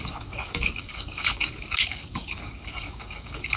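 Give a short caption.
Close-miked chewing of spicy champon noodle soup.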